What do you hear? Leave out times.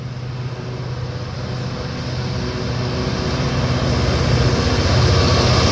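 Diesel freight locomotive approaching and passing close by with a train of hopper wagons: a steady engine drone that grows gradually louder.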